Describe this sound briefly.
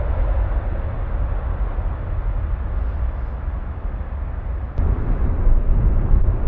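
Jet airliner engine noise heard outdoors: a landing twin-engine widebody's engine noise dying away.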